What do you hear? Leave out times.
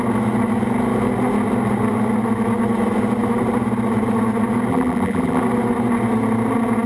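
FPV quadcopter's electric motors and propellers buzzing, heard from the drone's own camera.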